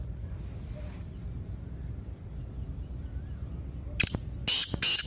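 Black francolin calling: one short sharp note, then three loud, harsh notes in quick succession near the end.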